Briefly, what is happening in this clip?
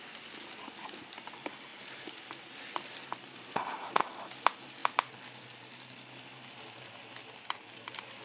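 N-scale model train running past on the layout track.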